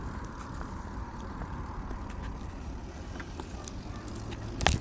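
Mini moto (pocket bike) being ridden along a paved path: its small engine running with a steady low rumble and a faint engine note that slowly drops in the first couple of seconds. There are scattered light clicks, and a single louder knock about five seconds in.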